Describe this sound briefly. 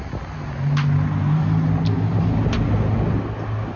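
Porsche 911 GT2 RS's twin-turbo flat-six pulling away in street traffic.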